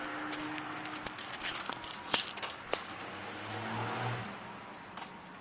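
Footsteps on a concrete sidewalk over a steady hum of car traffic, with a few sharp clicks around the middle.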